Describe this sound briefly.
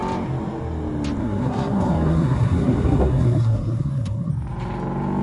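Manual-transmission Ford Mustang driven hard around a parking lot, its engine revving up and down.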